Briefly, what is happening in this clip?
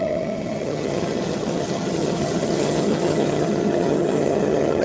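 Steam whistle of a rebuilt Bulleid Merchant Navy class Pacific.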